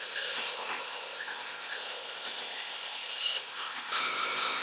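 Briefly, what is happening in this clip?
Power tools working on wood: a steady, high-pitched abrasive grinding noise.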